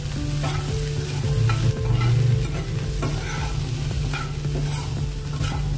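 Sliced bitter gourd frying in oil in a pan over a lowered gas flame, sizzling steadily, while a spoon stirs it and scrapes the pan in quick irregular strokes about twice a second. A steady low hum runs underneath.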